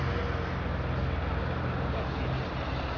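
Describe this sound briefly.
Motor traffic passing.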